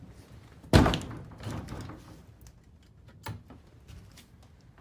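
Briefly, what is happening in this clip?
An old wooden barn door being handled and opened, with knocks and rattles.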